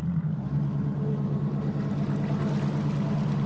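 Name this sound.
outboard motor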